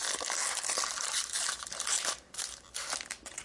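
Wrapper of a 2014-15 SP Authentic basketball card pack crinkling as it is torn open and the cards are pulled out: dense crackling that thins to a few scattered crinkles about two and a half seconds in.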